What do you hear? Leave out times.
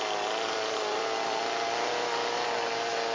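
Chainsaw running at high speed, carving a wooden log into the shape of a bear. Its engine note is loud and steady, with a pitch that wavers slightly throughout.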